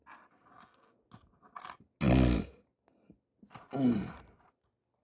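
Two short, low wordless grunts from a man, a louder one about two seconds in and a second with a falling pitch about four seconds in, while he presses Lego suspension and axle pieces together. A few small plastic clicks of the bricks come just before the first grunt.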